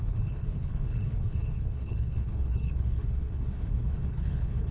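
Steady low rumble of an RV's engine and road noise heard inside the cab. In the first three seconds a faint, thin, high whine sounds over it.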